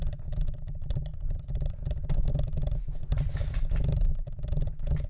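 Handling noise on the camera's microphone: a dense low rumble with close-packed knocks, scrapes and clatter as the camera is gripped and moved.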